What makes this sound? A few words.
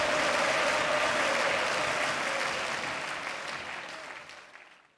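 applause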